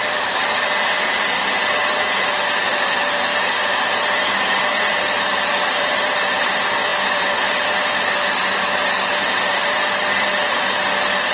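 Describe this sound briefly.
KitchenAid Artisan tilt-head stand mixer running steadily, its wire whisk beating eggs and sugar in the steel bowl toward a pale foam. A constant whir with a steady whine, unchanging throughout.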